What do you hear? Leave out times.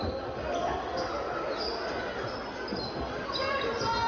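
Basketball bouncing on a hardwood gym floor during live play, the thuds echoing in a large gymnasium over a steady murmur of crowd voices.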